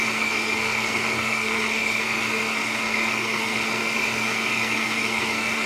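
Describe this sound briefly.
Oster 14-speed countertop blender running, its motor churning a thick fruit smoothie in a glass jar.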